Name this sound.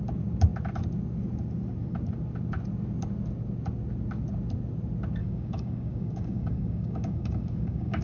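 lock pick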